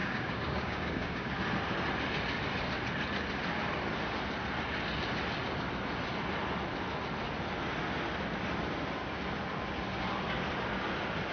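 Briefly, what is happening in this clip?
Freight train hopper and tank wagons rolling past, wheels clattering steadily over the rail joints.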